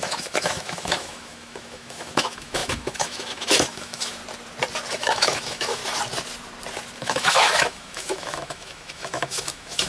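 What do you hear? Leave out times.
Unboxing by hand: paper rustling, a cardboard box being handled and a plastic bag crinkling, with scattered light knocks in irregular clusters.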